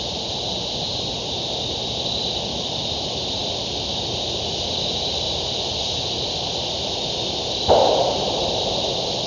Recorded on a hiking trail at dusk with a Tascam DR-40. A series of gunshots can be heard from the nearby shooting range.
MD, USA, 9 October 2016